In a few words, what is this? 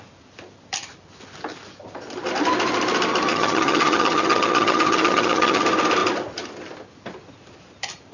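sewing machine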